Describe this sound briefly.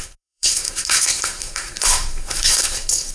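Crinkling and rustling of foil card-pack wrappers and plastic as trading cards are handled, with scattered small crackles and clicks.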